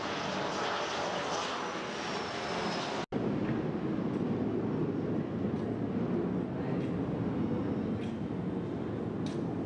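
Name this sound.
traffic noise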